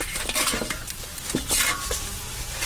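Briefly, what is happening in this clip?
Dough being kneaded by hand in a stainless steel bowl.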